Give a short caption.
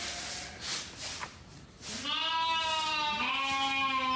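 Sheep bleating in a pen.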